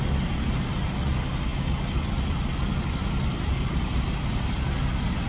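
Semi truck's diesel engine idling steadily, a constant low rumble.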